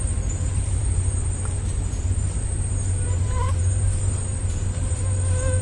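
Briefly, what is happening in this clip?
Night insects trilling steadily in one high, even tone over a low steady hum.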